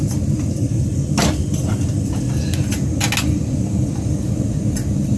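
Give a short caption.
Plastic canister-stand legs clicking and snapping as they are handled and clipped onto a screw-top gas canister, several sharp clicks with two louder snaps. Underneath, a steady low roar from a gas camping stove burning under a pot.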